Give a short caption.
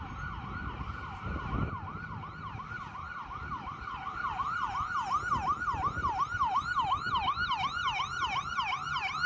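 Emergency vehicle sirens across several cuts.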